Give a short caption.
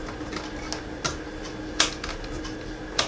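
Irregular plastic clicks and snaps of a laptop keyboard and its keys being pressed down into the top case to seat it, over a steady low hum.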